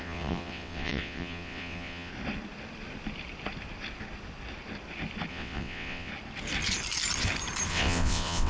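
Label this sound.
wind noise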